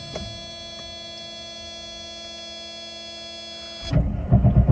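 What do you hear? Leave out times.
Mercedes 190E's 2.6-litre M103 straight-six, heard from inside the cabin.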